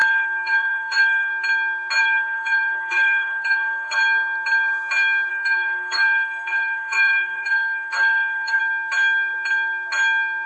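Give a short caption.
Level-crossing warning bell ringing in fast, evenly repeated strikes over a steady ringing tone, sounding with the flashing red lights to warn that a train is approaching and the crossing is closing.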